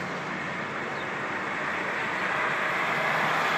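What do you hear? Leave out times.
Road and engine noise heard from inside a moving car.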